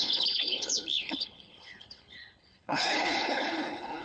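Small birds singing quick, high chirping phrases through the first second and a half. About three seconds in comes a sudden loud rush of rustling noise that slowly fades away.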